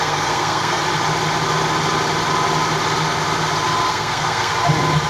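CNC-converted Sieg X2 mini mill running a light engraving pass on stainless steel: a steady motor hum with a few faint steady tones and an even hiss throughout.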